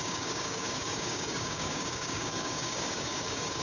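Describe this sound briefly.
Turbine helicopter running steadily on the ground with its main rotor turning: a constant high-pitched turbine whine over a loud, even rushing noise.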